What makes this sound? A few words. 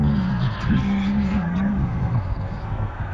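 falcon chick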